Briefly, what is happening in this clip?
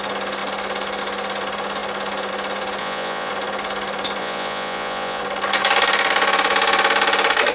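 Film projector mechanism running with a steady whir and hum.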